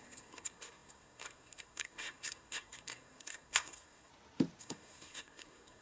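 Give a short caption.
Scissors snipping through card stock, trimming off the excess in a series of short, irregular cuts.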